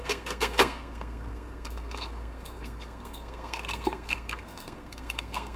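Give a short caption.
Gloved hands handling a watch and its cardboard presentation box.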